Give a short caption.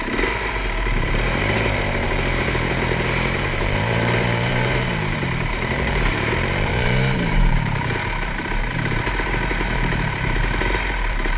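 Enduro dirt bike engine ridden over rough, muddy trail, its note rising and falling again and again as the throttle is worked, with clatter from the bike over the rough ground.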